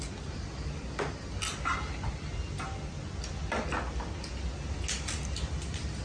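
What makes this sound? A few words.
lotus seed pod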